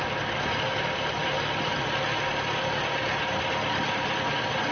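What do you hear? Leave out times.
Engine of a road-patching machine idling steadily.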